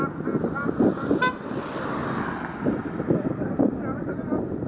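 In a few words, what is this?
car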